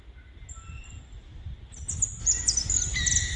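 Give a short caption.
Birds chirping, short high calls, over low wind rumble on the microphone.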